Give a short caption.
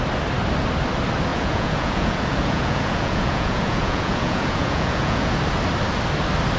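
Steady rush of river water pouring over a low weir and churning through the whitewater below it.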